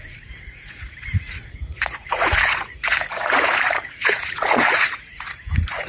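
River water sloshing and splashing close by in irregular bursts, starting about two seconds in and dying away shortly before the end.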